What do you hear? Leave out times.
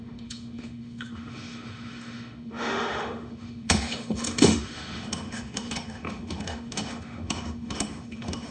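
Eating Neoguri instant ramyeon.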